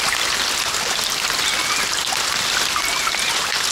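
Steady rush of running water from a stream over rocks, with a few faint high chirps and small ticks on top.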